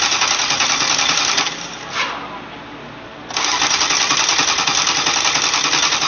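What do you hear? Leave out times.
Tyrrell 002's Ford-Cosworth DFV V8 idling at warm-up with a fast, even, rattly chatter.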